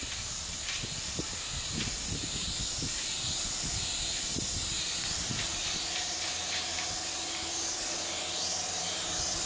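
Steady outdoor hiss over forested hills, with wind rumbling on the microphone. A faint steady hum comes in about halfway through and fades near the end.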